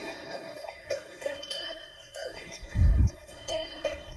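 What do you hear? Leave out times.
Several cowbells on grazing cattle clanking irregularly, bells of different pitches ringing over one another.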